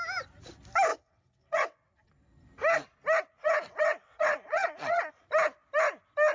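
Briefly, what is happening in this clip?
A dog giving high-pitched yips and barks.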